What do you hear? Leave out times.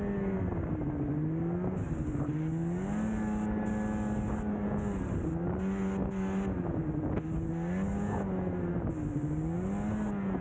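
Snowmobile engine running while under way, its pitch rising and falling again and again as the throttle is eased and opened, over a steady rushing noise from the ride.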